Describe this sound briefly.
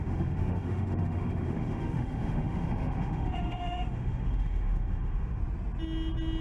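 Heavy semi-truck's diesel engine running under load as it works through deep mud, a steady low rumble.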